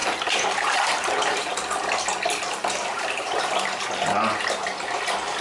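Bathwater sloshing and splashing in a bathtub as hands scrub a cat standing in it, an irregular watery hiss with small splashes.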